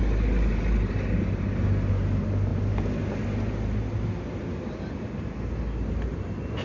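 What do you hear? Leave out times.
Low rumble of motor-vehicle traffic running nearby.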